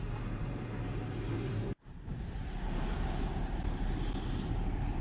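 Steady engine and road rumble of a vehicle driving along a city street, heard from on board. The sound cuts off abruptly about one and a half seconds in and picks up again as similar driving noise.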